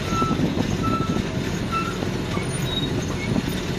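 Road-going tourist land train driving along, heard from aboard: a steady engine rumble with the rattling of its wagons, and a short high squeak recurring about once every second.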